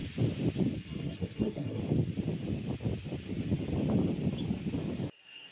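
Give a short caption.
Wind buffeting the microphone.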